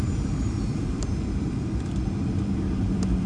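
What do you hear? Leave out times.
Boeing 737-800 landing, heard from a cabin window seat over the wing: a steady deep rumble of its CFM56-7B engines and rushing air on short final.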